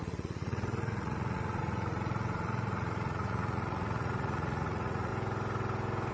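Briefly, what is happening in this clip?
Small engine of a Hummax T-Rex cultivator running steadily while it drives a mounted spray pump.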